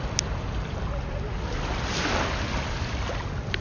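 Wind rumbling on a phone microphone over small waves washing in at the water's edge, with a wash of surf swelling about halfway through. Two sharp clicks, one just after the start and one near the end.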